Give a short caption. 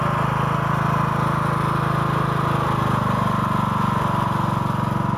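Lawn tractor with hydrostatic transmission, its small engine running steadily as it drives.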